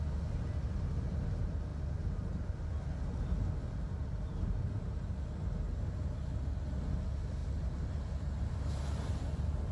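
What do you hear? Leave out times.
Steady low rumble of a car driving on a wet road, heard from inside the cabin, with the hiss of tyres on wet tarmac.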